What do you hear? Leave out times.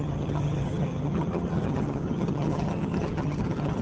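Electric mobility scooter running along cracked asphalt: a steady rumble of the small tyres, with many small knocks and rattles from the scooter's frame over the cracks.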